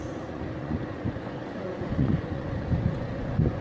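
City street ambience: a steady hum of traffic, with a few short low thumps.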